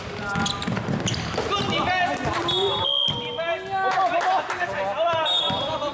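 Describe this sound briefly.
A basketball bouncing on a hardwood court, with sneakers squeaking and players shouting, all echoing in a large indoor sports hall.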